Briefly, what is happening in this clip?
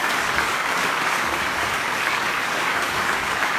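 Audience applauding, a long, steady, unbroken round of clapping.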